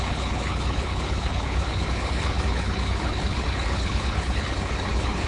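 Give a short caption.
Articulated city bus idling at a stop with a steady low engine rumble.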